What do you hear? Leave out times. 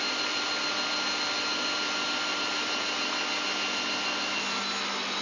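Samsung WF8804RPA front-loading washing machine on its final spin: the drum spins at speed with a steady motor hum and whine.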